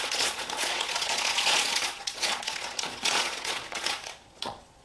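Plastic crisp packet of Walkers Quavers crinkling as it is pulled open and handled: a dense crackle for the first three seconds or so, then a few sparser crinkles.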